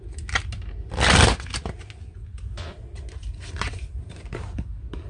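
A deck of oracle cards being shuffled and handled: a brief burst of card rustling about a second in, then light scattered clicks and taps of cards.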